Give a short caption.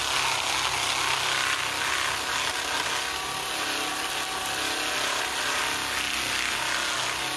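Drill spinning a sanding mandrel on an extension against carved wood.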